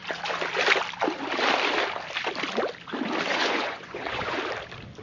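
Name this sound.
waves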